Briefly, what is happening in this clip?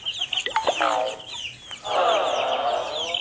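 Chickens clucking.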